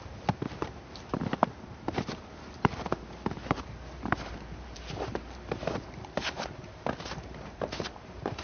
Snow: walk up Clemens Holzmeister Stiege and read the Trakl Poem "Am Mönchsberg"
Österreich, 9 December 2021, 11:30